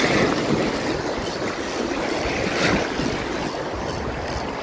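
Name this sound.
ocean waves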